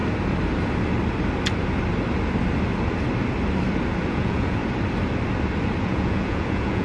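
Steady rushing noise inside a parked car's cabin, from the air-conditioning fan blowing with the engine running. A single light click comes about one and a half seconds in.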